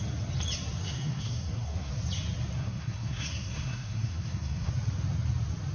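Outdoor background noise: a steady low rumble with a faint steady high whine, broken by a few short high chirps and a brief hiss near the end.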